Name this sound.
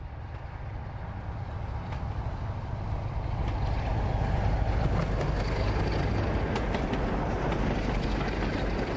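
train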